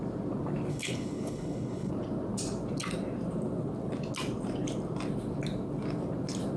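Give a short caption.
A person biting into and chewing a whole sour pickle coated in peanut butter, with scattered short clicks and a few louder bites.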